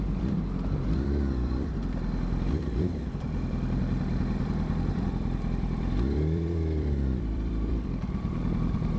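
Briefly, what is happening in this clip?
2008 Yamaha R1 inline-four with a TOCE aftermarket exhaust, heard from the rider's helmet.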